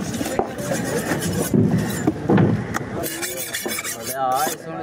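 A large knife sawing through a big fish's flesh and backbone, a rasping scrape broken by a few sharp knocks of the blade against the wooden chopping block. A voice is heard briefly near the end.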